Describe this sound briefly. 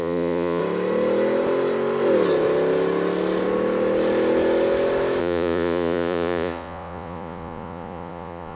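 A 2004 Nissan Titan's 5.6-litre V8, exhausting through JBA long-tube headers and a Gibson muffler with a Vibrant resonator, heard from inside the cab under hard acceleration.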